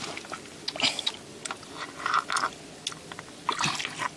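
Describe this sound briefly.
Freshwater clam shells clicking and clacking against each other as they are picked up and handled in shallow river water, mixed with small swishes and splashes of water. The clicks are sharp and irregular.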